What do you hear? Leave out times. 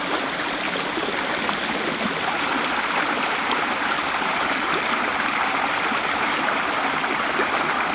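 Shallow rocky creek babbling steadily as water runs over small drops between the rocks.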